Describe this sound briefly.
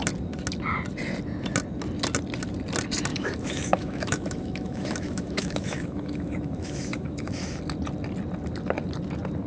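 People eating chicken curry and rice by hand: chewing and crunching, with frequent small clicks and scrapes of fingers on steel plates, over a steady low background hum.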